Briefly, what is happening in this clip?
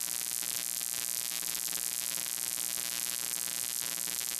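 Steady electrical hum with a loud, even hiss over it, unchanging and with no other events.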